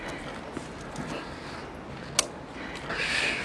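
A pistol's hammer clicks once, sharply, a little over halfway through, misfiring on a dry snap instead of a shot, over quiet outdoor ambience. A short rustle follows near the end.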